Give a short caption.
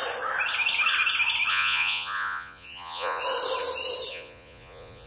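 A pack of beagles baying on a rabbit track.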